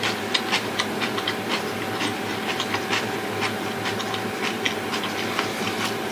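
Eating close to the microphone: chewing with a string of small, irregular mouth clicks and smacks, several a second, over a steady low hum.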